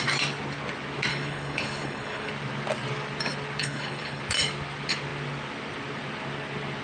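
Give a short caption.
Kitchenware being handled: a series of scattered light clinks and knocks of utensils and dishes.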